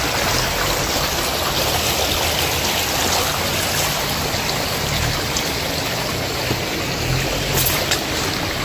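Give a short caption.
Muddy rainwater runoff flowing over a washed-out dirt street: a steady rush and trickle of water.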